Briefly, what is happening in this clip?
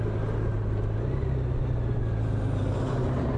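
Touring motorcycle's engine running at a steady road speed, with wind and road noise, heard from the rider's seat.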